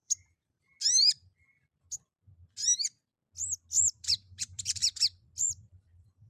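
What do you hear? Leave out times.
Male olive-backed sunbird calling.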